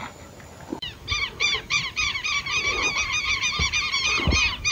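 A bird calling in a fast run of harsh, repeated notes, about five a second, starting about a second in, with a few soft low thumps underneath.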